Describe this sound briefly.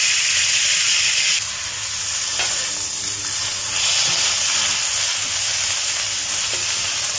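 Shredded cabbage and dried shrimp stir-frying in hot oil in a wok, with a wooden spatula stirring.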